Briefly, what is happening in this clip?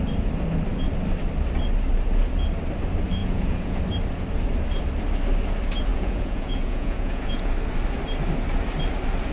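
Steady low engine rumble and cabin noise of a city bus riding in the rain, heard from inside.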